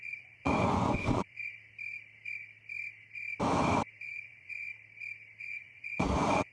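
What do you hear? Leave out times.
TS-21 turbostarter, a small gas-turbine engine burning degreaser as fuel, spinning up with a rising whine.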